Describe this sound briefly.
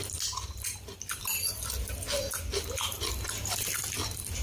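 Close-miked eating sounds: a metal fork clinking and scraping against a ceramic bowl as instant fried noodles are picked up, slurped and chewed, in many short clicks.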